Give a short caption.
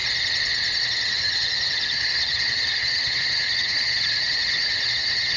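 Nighttime insect chorus, a steady buzzing with a fast pulsing high trill.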